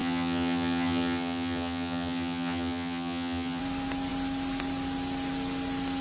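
A steady electrical hum over an even hiss. It is one low tone with a fainter higher overtone, and it cuts off suddenly at the end.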